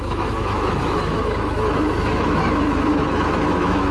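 Farmtrac 6055 tractor's diesel engine running hard under load as the straw-laden tractor reverses up a rough dirt track, growing slightly louder toward the end.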